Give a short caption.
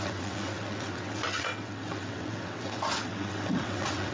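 Kitchen utensils working over a steady low hum: a knife and a metal ice cream scoop clink and tap against a steel tray and a wooden cutting board as a melon bun is cut and filled with ice cream. There are scattered sharp knocks, a few of them louder than the rest.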